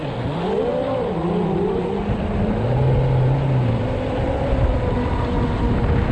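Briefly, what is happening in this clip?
Brushless electric motors of a Pro Boat Zelos 36 RC catamaran whining at low speed, picked up on board. The pitch rises and falls with the throttle.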